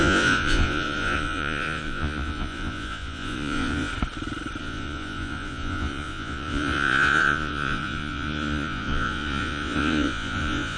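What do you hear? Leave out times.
Dirt bike engine revving up and down as it is ridden over a rough sandy trail, with rattles and knocks from the bike over bumps.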